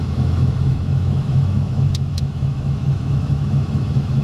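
Steady low rumble of a car driving at highway speed, heard from inside the cabin. Two short ticks come about two seconds in.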